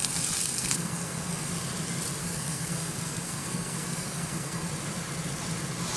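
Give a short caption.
Meat, prawns and vegetables sizzling on a charcoal grill grate, with scattered sharp crackles and clicks. A steady low hum runs underneath.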